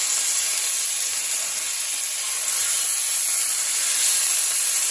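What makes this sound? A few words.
frying steak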